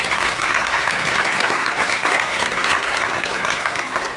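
A group of people clapping together, a dense patter of many hands that starts at once and fades out near the end.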